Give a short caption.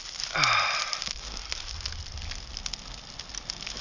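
Small, newly kindled fire crackling and popping as it catches in tinder and kindling, many sharp snaps throughout. A few brief wordless vocal sounds from the person tending it come in between.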